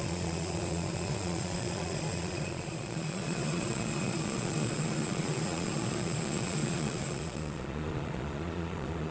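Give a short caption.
Jet airliner noise: a steady, even hiss over a low hum.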